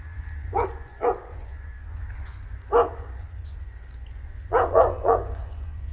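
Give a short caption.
A dog barking: about nine short, faint barks at uneven intervals.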